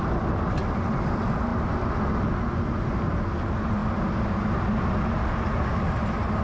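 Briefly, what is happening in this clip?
Steady wind rush and road noise on a GoPro's microphone while riding an electric bike along a city street, with a faint hum underneath.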